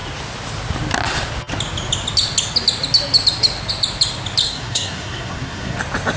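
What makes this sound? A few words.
bird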